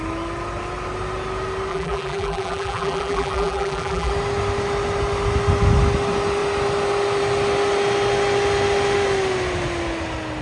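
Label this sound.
engine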